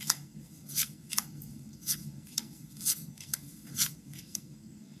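Magic: The Gathering trading cards being handled and flipped through by hand: an irregular series of crisp card snaps, roughly two or three a second, over a low steady hum.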